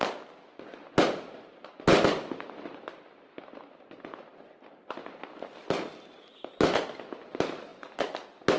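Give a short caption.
Fireworks going off.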